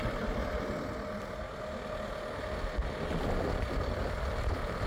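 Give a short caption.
John Deere 6130R tractor's diesel engine idling steadily.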